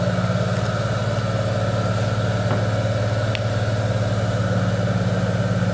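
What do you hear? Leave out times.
Vectrax 9 x 48 inch knee milling machine running.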